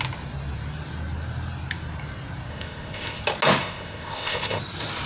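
A single sharp snip about three and a half seconds in, cutters cutting heat-shrink tubing to length, followed by a brief rustle of handling, over a steady low hum.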